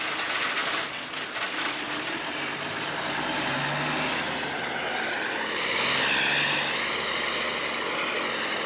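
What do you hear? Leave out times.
1979 International Transtar cabover's Cummins 290 inline-six diesel running as the truck pulls away, heard from inside the cab.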